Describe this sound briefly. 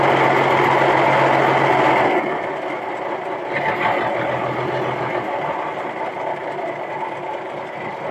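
Old forklift's engine running at raised revs while its hydraulic lift is worked from the control lever.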